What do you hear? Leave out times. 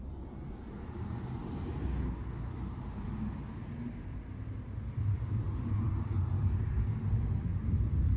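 Street traffic: cars passing close by, the rumble swelling several times as vehicles go past.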